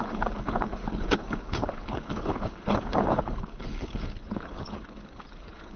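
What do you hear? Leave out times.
Mountain bike rolling down a rocky mountain trail: tyres crunching over stones and the bike rattling in a continuous run of small clicks and knocks, over a low rumble of wind on the microphone.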